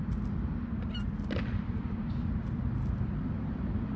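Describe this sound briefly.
Gull pecking at bubble wrap, giving scattered sharp pops, over a steady low rumble.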